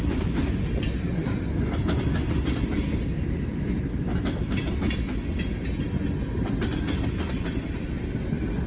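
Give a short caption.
Freight train cars rolling past, a steady rumble with the clatter of wheels over the rails.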